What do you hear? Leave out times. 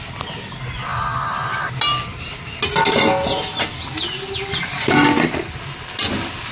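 Steel cooking utensils clinking and clanking: a single click.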